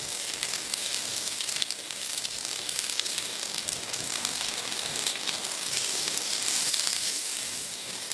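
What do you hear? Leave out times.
Pork belly slabs sizzling and crackling on a hot griddle pan over a gas burner.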